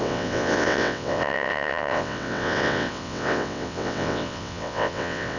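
A woman's faint exhaling breaths during a workout, several short ones, the longest and loudest about one and a half seconds in.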